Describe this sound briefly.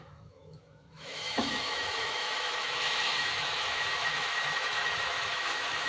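Semolina batter sizzling on a hot, oiled non-stick tawa as it is poured and spread with a ladle.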